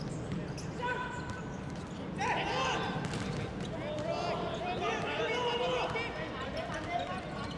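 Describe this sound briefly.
Footballers shouting and calling to each other during play, with scattered thuds of the ball being kicked and bouncing on the hard court. A steady low hum runs underneath.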